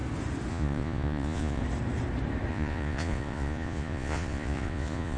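Steady low rumble of vehicle noise, like an engine running or traffic nearby, with a couple of faint light clicks.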